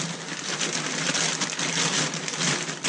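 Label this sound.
plastic bag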